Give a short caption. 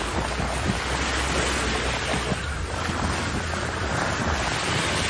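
Sea waves washing on the shore, a steady rushing noise, with wind buffeting the microphone.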